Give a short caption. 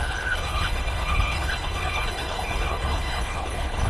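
Asphalt milling machine running as it grinds up old runway pavement, a heavy, steady diesel rumble. A backup alarm beeps repeatedly over it.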